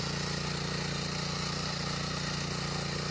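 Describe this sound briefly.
Single-cylinder 212 cc petrol engine of a BlackStone MHG 2400 tiller running steadily under load as its tines churn soil.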